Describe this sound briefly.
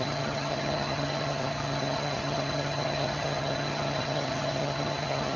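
Steady hum and hiss of a running machine, holding a few constant tones.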